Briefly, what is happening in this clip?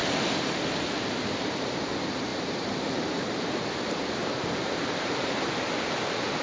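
Heavy storm surf breaking over a concrete pier: a steady rush of churning white water.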